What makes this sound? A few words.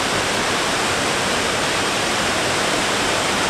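stream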